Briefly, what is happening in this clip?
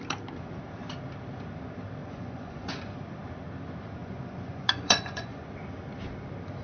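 Wooden chopsticks rapidly beating eggs in a glass measuring jug, a quick run of clicks against the glass.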